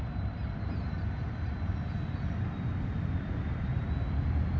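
An Indian Railways train passing, a steady low rumble.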